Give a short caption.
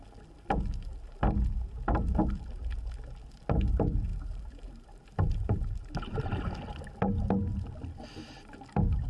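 Scuba regulator breathing underwater, heard through the camera housing.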